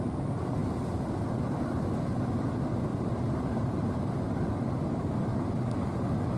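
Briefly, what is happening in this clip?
Steady rush of surf and wind on the microphone, with the engines of outrigger fishing boats running through the waves underneath.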